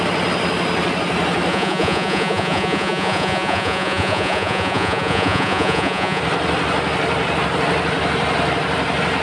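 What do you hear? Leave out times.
Multi-cylinder diesel engine running at a steady speed, a loud even mechanical drone with a constant low hum.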